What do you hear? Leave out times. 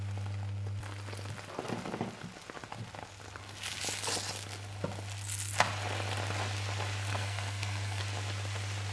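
Beaten egg sizzling in a nonstick frying pan, with a few scrapes and taps of a spatula as the thin omelette is loosened and turned over.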